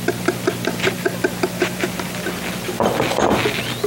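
Wire whisk beating eggs and cream in a glass bowl, its wires clicking against the glass about five times a second, with a few louder knocks about two and a half seconds in.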